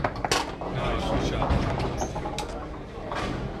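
Foosball table in play: a few sharp knocks near the start as the ball is struck by the plastic foosmen and the rods clack, over the chatter of voices in the room.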